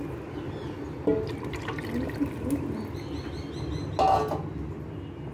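Tamarind pulp juice poured from a steel bowl into a pot of cooked masala, a thin liquid splashing and trickling. A short sharp knock with a brief ring about four seconds in is the loudest sound.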